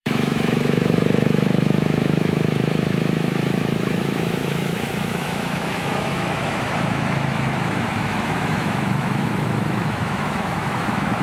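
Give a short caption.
Outdoor street noise of vehicle traffic.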